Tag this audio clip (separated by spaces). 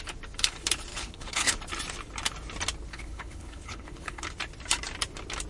crumple field-recording paper